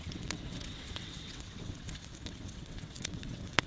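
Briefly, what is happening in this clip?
Wood campfire burning in a fire ring, crackling with scattered sharp pops over a low steady rumble.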